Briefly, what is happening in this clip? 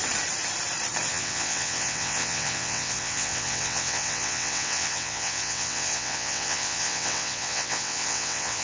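KOBE MIG-272 PRO MIG welding arc crackling steadily without a break as a continuous drag bead is run along box-section steel.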